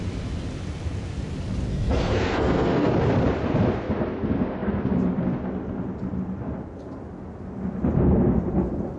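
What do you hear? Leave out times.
Thunder rumbling over steady rain.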